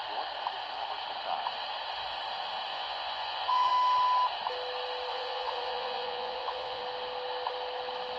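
WWV time-signal broadcast on 25 MHz, heard through a DeepSDR 101 receiver's speaker over a steady hiss of shortwave static. Short ticks come once a second. About four seconds in, a long high beep of under a second marks the top of the minute, and a steady lower tone follows, broken briefly at each tick.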